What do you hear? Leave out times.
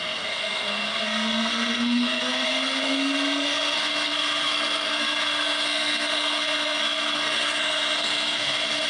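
CNC router spindle spinning up under an M3 start command.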